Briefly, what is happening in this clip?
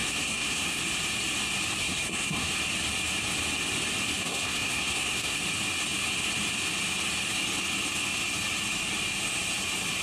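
Large sawmill band saw running steadily while planks are fed through the blade: a continuous loud, high whine with machine noise underneath. A few faint knocks of wood being handled come now and then.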